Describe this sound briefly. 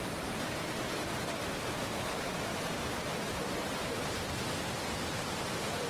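Kuang Si main waterfall, a 60 m tiered cascade, with water pouring down the terraces in a steady, even rush.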